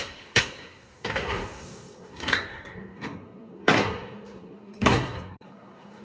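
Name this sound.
welder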